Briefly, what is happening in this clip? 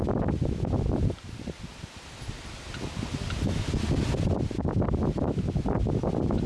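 Wind buffeting the microphone.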